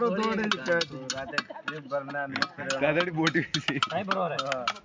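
Iron sickle tip scraping and tapping at a small earthenware pot to cut an opening in its side, giving many quick irregular clicks and scrapes. Men's voices talk over it.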